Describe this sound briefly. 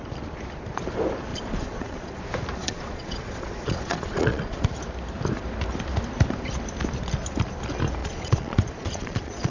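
Horse hooves clip-clopping at a walk on a packed-dirt street, in irregular steps throughout.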